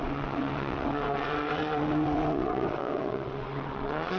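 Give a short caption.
Several cars accelerating past on a city street, one after another. Their engine notes rise and fall in pitch as they rev.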